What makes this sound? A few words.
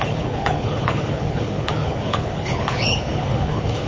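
bird footsteps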